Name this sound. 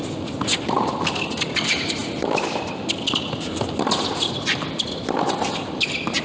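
tennis rally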